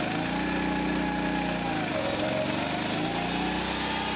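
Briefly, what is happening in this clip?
Harley-Davidson XR750's air-cooled V-twin race engine running steadily at a fast idle.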